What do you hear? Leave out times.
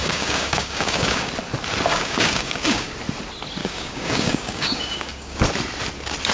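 Rustling and crackling of a waterproof backpack rain cover and pack being handled and pulled about at close range, with many sharp crinkles and scuffs.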